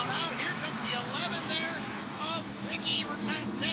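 A pack of SST Modified race cars running together around a short oval just after the green flag, their engines a steady drone under the track announcer's continuous call.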